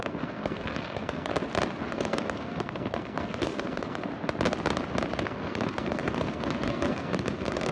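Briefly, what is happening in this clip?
Many fireworks and firecrackers going off at once.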